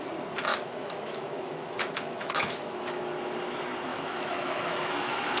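Handling noise from a phone camera being carried and turned: a few scattered light clicks and knocks over a faint steady hum.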